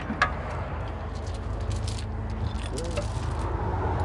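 Steel tow safety chain clinking and rattling as its links are gathered up and handled, in short bunches of clinks, over a low steady rumble.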